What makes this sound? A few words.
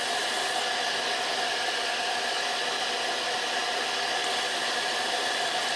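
lathe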